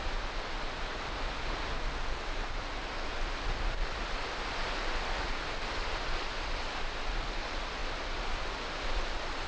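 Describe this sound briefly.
Sea surf washing up a sandy beach, a steady rushing wash of waves with a deep low rumble.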